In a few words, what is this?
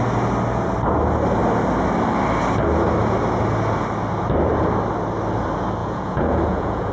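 pounding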